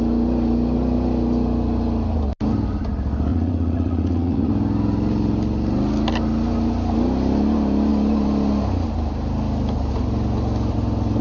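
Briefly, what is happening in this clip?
ATV engines running and revving, their pitch rising and falling again and again as the quads ride rough trail.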